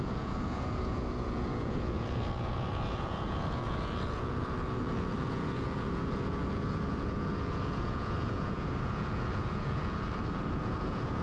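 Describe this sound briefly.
Honda XR250 Tornado supermoto's single-cylinder four-stroke engine running hard at high revs, heard from onboard.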